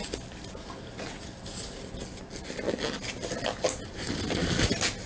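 Black disposable gloves being pulled on: rubbery rustling and stretching with scattered sharp snaps, busier and louder in the second half.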